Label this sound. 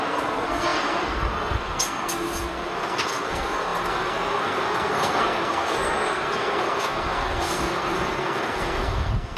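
rumble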